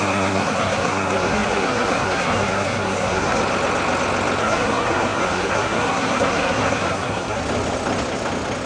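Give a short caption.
Small river ferry boat's engine running steadily under way, with water and wind rushing past.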